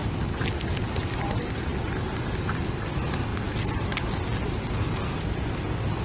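North American beaver kit chewing green leaves close to the microphone: scattered sharp crunching clicks of its bites and rustling plants over a steady low rumble.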